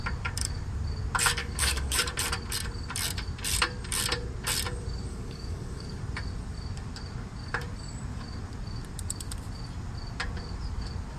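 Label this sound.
ratchet wrench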